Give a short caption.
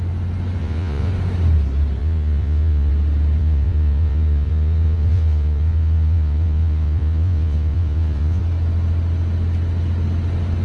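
Scania N113DRB double-decker bus heard from inside the passenger saloon while underway: its rear-mounted 11-litre six-cylinder diesel gives a loud, steady low drone.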